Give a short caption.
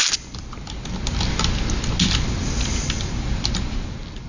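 Computer keyboard typing: irregular key clicks as a command is typed into a terminal.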